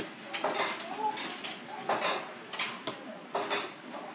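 Irregular metallic clinks and knocks of kitchen utensils against stainless-steel pans and trays, including a metal scoop working a steel tray of flour while cutlets are breaded.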